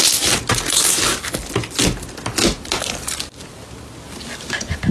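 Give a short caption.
Hands kneading and squeezing a large mass of green slime: wet squelching and crackling of trapped air. It comes in repeated bursts with brief pauses.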